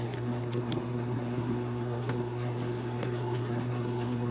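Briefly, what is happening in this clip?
A few faint clicks from a hand handling a plastic and die-cast model car.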